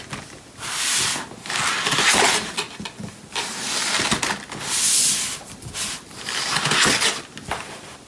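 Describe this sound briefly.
Paper and card rustling and sliding as a pop-up book is opened and its paper pop-up folds and unfolds under a pulled tab, in repeated swishes with small clicks and taps between.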